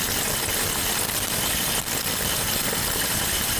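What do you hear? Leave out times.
Steady hiss with frequent small clicks and crackles: the sped-up working sounds of a craft knife cutting a Depron foam sheet along a metal straight edge.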